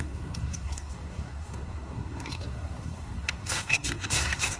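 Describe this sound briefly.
Ferrocerium fire steel being scraped to throw sparks into a tinder nest to light the stove.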